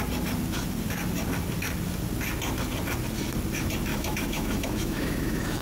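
A scratch-off lottery ticket being scratched, its coating scraped away in quick, irregular, faint strokes.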